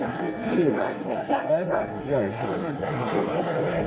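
Many voices talking over one another: the steady chatter of diners filling a restaurant dining room.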